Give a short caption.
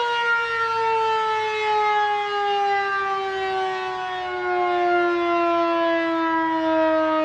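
Model 5 outdoor warning siren sounding a steady tone.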